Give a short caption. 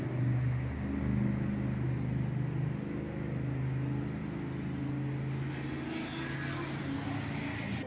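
A road vehicle's engine running close by.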